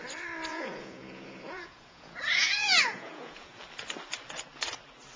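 Siamese cat yowling during a scrap: a long, wavering low yowl, then a louder call that falls in pitch, followed by a few light clicks near the end.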